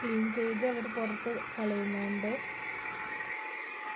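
Handheld vacuum cleaner running steadily while cleaning a car's floor. A voice is heard over it for the first two and a half seconds.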